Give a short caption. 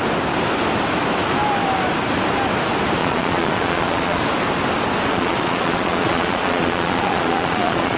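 Whitewater rapid on the Upper Gauley River, big river water pouring through and over boulders: a loud, steady, unbroken rush of water.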